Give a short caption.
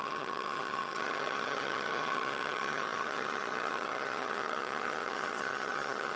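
Metal lathe running at low speed while a parting tool cuts a groove into a turned metal workpiece, a steady mechanical sound.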